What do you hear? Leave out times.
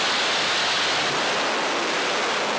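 Loud, steady rush of freefall wind buffeting the camera microphone during a tandem skydive.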